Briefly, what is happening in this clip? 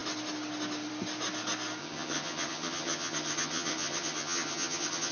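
Felt-tip marker scratching on paper in quick back-and-forth strokes as it colours in a solid black area.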